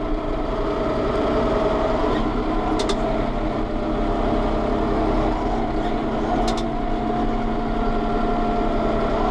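Massey Ferguson 4610M tractor's diesel engine running steadily under way in sixth gear, heard from inside the cab: a constant drone with a steady high whine over it. A couple of short clicks are heard, about two and a half and six and a half seconds in.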